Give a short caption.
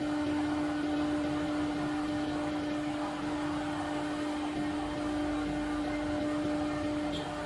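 CNC router spindle milling a metal plate: a steady whine over the gritty noise of the cutter biting the metal.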